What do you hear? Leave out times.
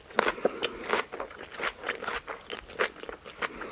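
Close-up crunching and chewing of a bossam wrap: a raw napa cabbage leaf around boiled pork.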